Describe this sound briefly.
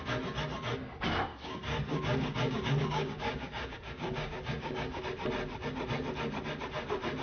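Japanese pull saw cutting across a timber post for a tenon, the hand-drawn blade going in steady, even back-and-forth strokes.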